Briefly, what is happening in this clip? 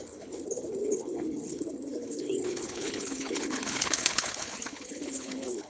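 A flock of domestic fancy pigeons cooing continuously, many low coos overlapping without a break.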